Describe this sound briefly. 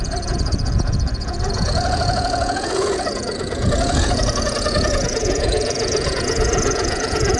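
Scale RC rock crawler's electric motor and drivetrain whining as it climbs over boulders, with tyres scrabbling on rock.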